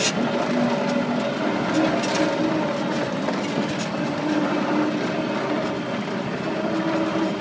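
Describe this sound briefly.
A vehicle running and moving, a steady engine drone with a whine, heard from aboard.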